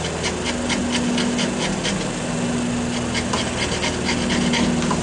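Pencil scratching short marks onto a plywood board, over a steady low hum, with a single sharp knock near the end.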